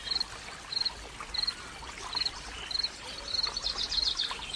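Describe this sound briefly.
Nature ambience of birds singing, with bursts of quick trills and falling calls at several points.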